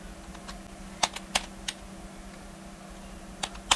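Computer keyboard being typed on: scattered keystroke clicks in short groups, over a steady low hum.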